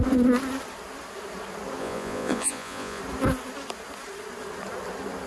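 Honey bees buzzing in a steady hum around an open hive. There is a short loud burst right at the start and a few sharp knocks about two and a half and three and a half seconds in.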